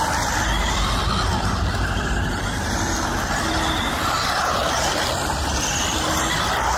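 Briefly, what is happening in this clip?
Two 1/16-scale electric RC cars (SG1603 and SG1604) running on asphalt on road tyres: motor whine and tyre noise rising and falling several times as they speed up, turn and pass.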